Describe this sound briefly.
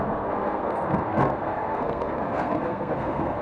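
Electric suburban train running along the line, heard from inside the carriage: a steady rushing rumble of wheels on rails, with a few sharp clicks and knocks scattered through it.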